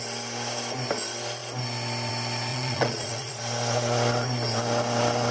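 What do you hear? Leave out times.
Milling machine's spindle motor running steadily while a twist drill bores a 6.8 mm tapping hole for an 8 mm thread through a billet aluminium block, with a few faint sharp clicks.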